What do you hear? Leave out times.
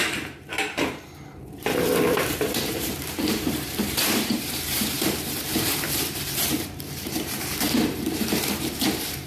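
Plastic wrapping crinkling and rustling on a lawn mower handle as it is handled, with scattered knocks and clicks of the handle parts.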